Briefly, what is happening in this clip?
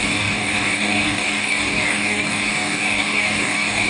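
Gyrocopter in flight: its engine and propeller drone steadily at an even pitch, over a constant rush of air.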